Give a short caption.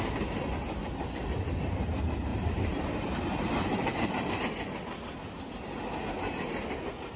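Freight train cars rolling past close by: steady rumble and clickety-clack of steel wheels over the rail joints.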